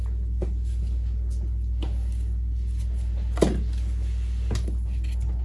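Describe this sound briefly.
Gloved fingers handling a Samsung Galaxy Note 9 and its new battery in the opened phone frame.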